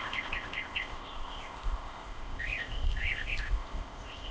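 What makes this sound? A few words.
bird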